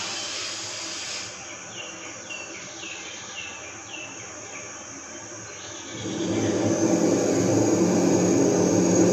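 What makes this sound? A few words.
breathing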